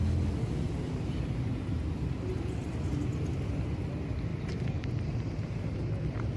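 Busy city-street traffic: motor vehicle engines running past in a steady low rumble, with a few short sharp ticks a little past the middle.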